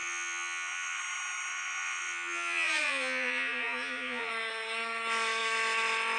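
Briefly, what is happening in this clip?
Dremel rotary tool with a one-inch cutoff wheel cutting 1/8-inch smoked plexiglass: a high, steady motor whine that drops in pitch as the wheel bites into the plastic.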